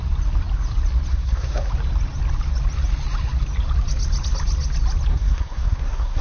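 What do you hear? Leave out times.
A small river's water trickling and gurgling past reeds over a steady low rumble.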